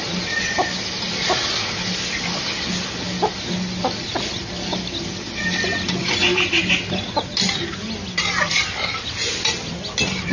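Hens clucking softly, with a metal spatula stirring and scraping in a wok of curry and a few sharp knocks of the spatula against the pan in the last few seconds.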